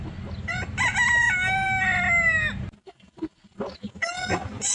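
A rooster crowing once, one long cock-a-doodle-doo of about two seconds starting about a second in, followed by a few short hen clucks near the end.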